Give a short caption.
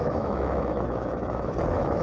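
String trimmer running under load as it cuts grass.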